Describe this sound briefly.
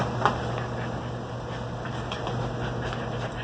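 Shetland sheepdog puppies pawing and scrabbling at a fabric mesh pop-up hamper.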